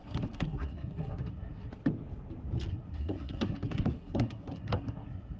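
Low wind rumble on the microphone with scattered light knocks and clicks from handling gear in the boat, the sharpest knock about one and a half seconds in.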